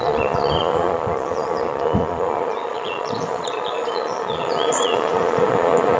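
Express train hauled by a class 350 electric locomotive approaching: a steady rumbling hum that slowly grows louder. Birds chirp over it.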